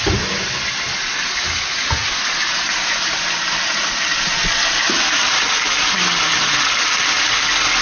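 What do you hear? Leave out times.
Chicken pieces with garlic and onion frying in a pan, a steady sizzling hiss.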